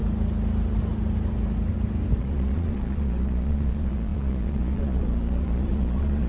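A boat engine running at a steady speed, giving an even hum over a low rumble.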